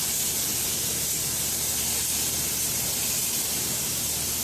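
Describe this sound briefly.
Gravity-feed paint spray gun hissing steadily as it sprays clear coat onto a car bumper.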